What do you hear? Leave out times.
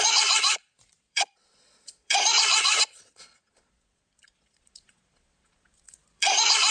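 A person eating a strawberry.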